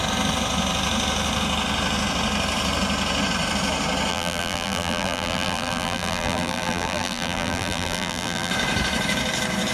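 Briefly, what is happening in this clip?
Airbus AS365 Dauphin twin-turbine helicopter lifting off and climbing away overhead: a steady high turbine whine over the rapid beat of the main rotor, loud throughout.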